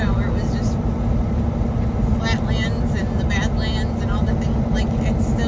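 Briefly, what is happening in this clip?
Cab noise of a Kenworth T680 semi truck cruising at highway speed: a steady low engine drone with a constant hum and road noise.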